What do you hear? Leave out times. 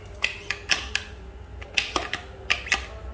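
Hard metal and plastic gun parts being handled: an irregular series of about ten sharp clicks and clacks, the first the loudest.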